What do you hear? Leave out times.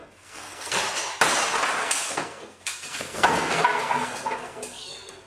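Kitchen things (plastic containers, dishes and a wire dish rack) clattering and banging as they are knocked off the counter and sink onto the floor.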